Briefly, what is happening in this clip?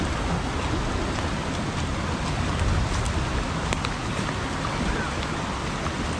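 Heavy rain falling steadily, a dense even hiss with a few sharper drop ticks scattered through.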